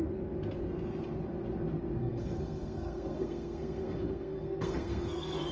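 Trolza Megapolis trolleybus cabin noise as it pulls up at a stop: a steady hum with a held tone. About four and a half seconds in, a hiss sets in, with a few faint high chirps.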